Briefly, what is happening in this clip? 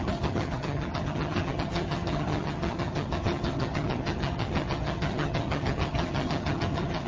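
Log flume boat being hauled up a chain lift hill.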